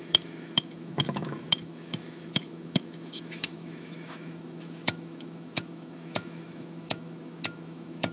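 Zippo lighter's flint wheel struck again and again, sharp clicks about one every half to three-quarters of a second, the lighter not catching: its wick, fuelled with isopropyl alcohol, has dried out.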